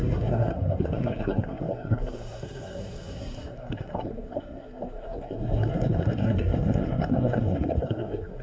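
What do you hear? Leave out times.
Scuba diver breathing through a regulator underwater.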